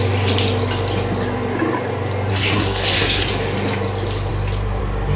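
Water from a bathroom tap running into a sink and splashing as hands wash under it. The splashing is strongest near the start and again about two and a half seconds in.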